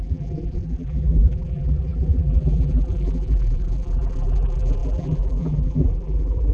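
Wind buffeting a bike-mounted action camera's microphone as a low, steady rumble while the bicycle rides through traffic. Car engines run alongside, and one engine's hum, rising slightly in pitch, grows clearer near the end.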